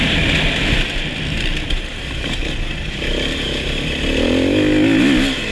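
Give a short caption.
Enduro motorcycle engine heard from on the bike, revving up and easing off in repeated surges as the rider accelerates, shifts and slows through the turns of a grass track.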